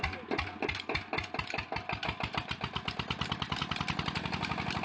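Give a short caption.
Single-cylinder diesel engine of a belt-driven tube-well pump, just started.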